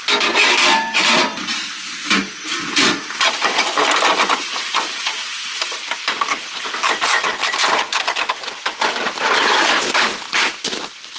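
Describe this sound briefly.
Irregular crunching footsteps and shuffling on crushed-stone gravel, with short clicks of a metal wood stove and its flue pipe being handled.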